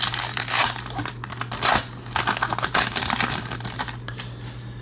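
Baseball card pack wrapper being torn open by hand, with sharp rips about one and two seconds in, then crinkling as the wrapper is pulled apart from the cards.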